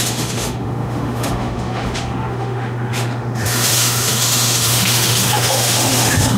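Kitchen tap running water into a stainless-steel sink, starting a little before halfway in, over a low steady hum.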